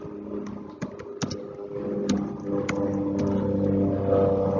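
Airplane flying over: a steady engine drone that swells louder from about one and a half seconds in. Scattered computer keyboard clicks sound over it.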